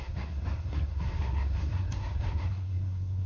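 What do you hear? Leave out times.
Interior sound of an HST coach as the train pulls away from a station.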